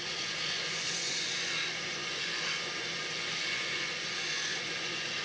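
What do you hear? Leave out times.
Wood lathe spinning a wooden blank while a hand-held turning chisel cuts into it: a continuous rough scraping hiss over a steady hum.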